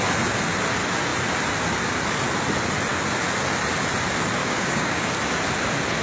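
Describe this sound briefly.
Waterfall pouring down close by.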